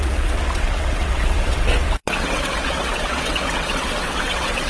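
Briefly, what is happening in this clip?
A small forest stream running: a steady rush of flowing water.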